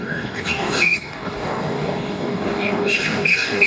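Distant jet engine noise from an Airbus A320 climbing out after takeoff, a steady rumble. From about three seconds in, short high chirps repeat about three times a second over it.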